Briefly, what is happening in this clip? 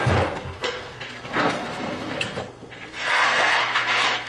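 Glass and plastic cups knocking and clinking as they are handled.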